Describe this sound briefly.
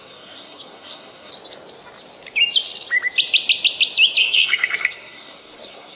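Songbirds singing over a faint steady background: several separate songs of quick repeated notes.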